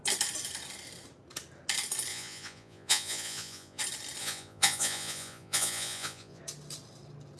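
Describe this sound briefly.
3D-printed PLA plastic corn kernels clattering into a stainless steel saucepan, dropped in handfuls as they are broken off a toy cob.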